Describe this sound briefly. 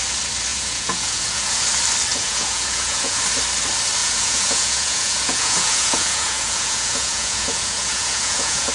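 Minced pork frying with chopped garlic in a hot non-stick pan, sizzling loudly as a wooden spatula stirs and breaks up the meat, with occasional light taps of the spatula on the pan.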